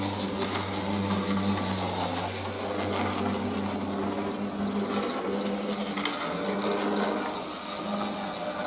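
Piko BR 82 H0 model steam locomotive running in reverse: the small electric motor and gears hum steadily with rail noise, the hum fading about two seconds in and growing louder again about seven seconds in. A single sharp click comes about six seconds in.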